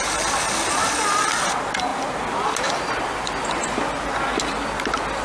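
Sharp metallic clicks of climbing-harness carabiners on a ropes-course safety cable, about half a dozen scattered through, some in quick pairs, over a steady outdoor hiss.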